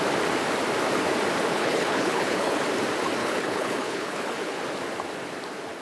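Rushing water of a shallow, boulder-strewn river riffle, a steady noise that fades out over the last couple of seconds.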